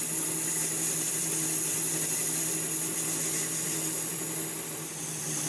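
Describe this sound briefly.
Metal lathe running steadily, with a low hum and a high whine, while turning a steel bearing sleeve.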